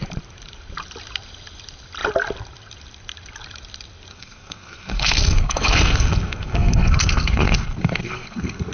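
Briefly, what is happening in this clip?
Muffled underwater sound picked up by a submerged camera.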